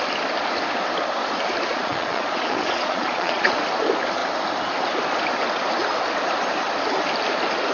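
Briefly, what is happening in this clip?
Shallow river rushing and gurgling over stones in a riffle, a steady, even sound.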